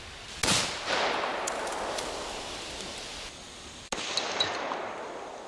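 Rifle shot from a modified SKS firing 7.62x39, a very loud crack with a long echo rolling off through the woods. About three and a half seconds later comes a second, quieter, sharper crack.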